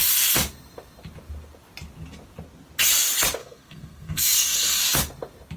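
Compressed air hissing in three short bursts from a shop air hose's chuck pressed onto a Schrader valve fitted to a WD-40 aerosol can, repressurizing the can with about 90 psi of air.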